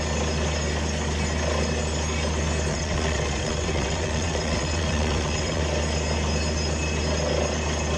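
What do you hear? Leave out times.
Truck-mounted borehole drilling rig running at full work, with compressed air blasting water and rock cuttings up out of the hole around the drill pipe. A steady, unbroken machine noise: a constant low engine drone under a rushing hiss of air and spraying water.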